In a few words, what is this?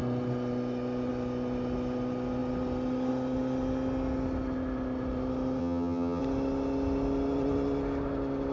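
motorcycle engine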